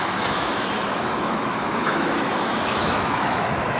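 Wind blowing across the microphone: a steady rushing noise.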